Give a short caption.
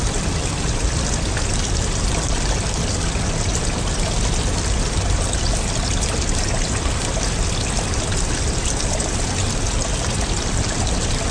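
Steady, even rushing noise, water-like, with no distinct events or changes.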